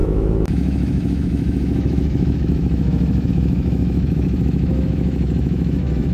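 Several sport motorcycles idling together: a dense, steady, loud engine rumble from a group of superbikes.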